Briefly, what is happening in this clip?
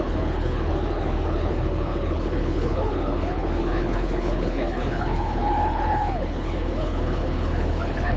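Engines of an eight-wheeled armoured vehicle and military utility vehicles running as they drive past, a steady low drone, with scattered voices and calls from the spectators over it.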